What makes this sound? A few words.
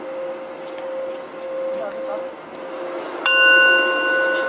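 singing bowl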